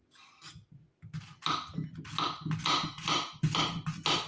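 Kitchen knife slicing through peeled plantain and knocking on a wooden cutting board, a crisp chop about twice a second starting about a second in.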